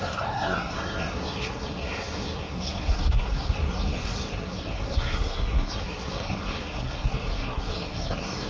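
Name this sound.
field ambience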